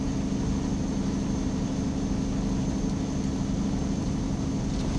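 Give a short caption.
Semi truck's diesel engine running at a steady pitch, heard from inside the cab as a constant drone with a faint high whine.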